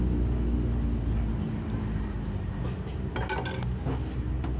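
Street noise: a vehicle engine running close by, its steady low hum fading away about one and a half seconds in, then a quick cluster of clinks of dishes or glass about three and a half seconds in.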